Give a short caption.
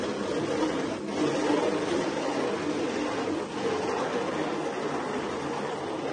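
Strong jet of water spraying against a silkscreen's mesh, washing the design out of the screen: a loud, steady rushing spray without a break.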